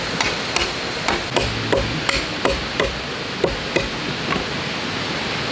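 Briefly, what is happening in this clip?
Machete striking green bamboo.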